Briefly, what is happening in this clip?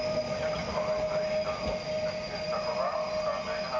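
Pesa Elf electric multiple unit arriving along the platform.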